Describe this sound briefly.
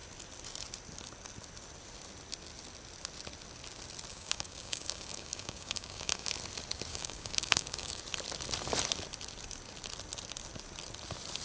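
A small kindling fire of birch bark and thin twigs catching and crackling, with the crinkle of bark and sharp snaps of sticks as it is fed by hand.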